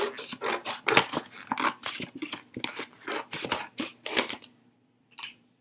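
Scissors cutting through a folded paper plate: a quick run of snips for about four and a half seconds, then a pause and one more snip near the end.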